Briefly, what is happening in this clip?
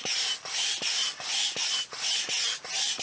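Hand pump inflating an inflatable tent through a hose, worked in quick strokes.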